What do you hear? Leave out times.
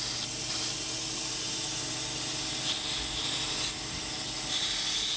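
Power sander running with a steady hum and hiss.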